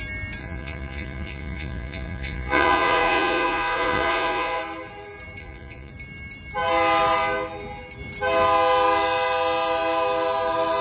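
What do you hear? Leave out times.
Diesel freight locomotive's multi-tone air horn blowing the grade-crossing signal.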